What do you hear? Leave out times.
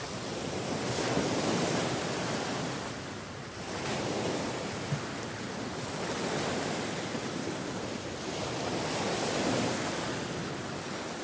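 Sea surf.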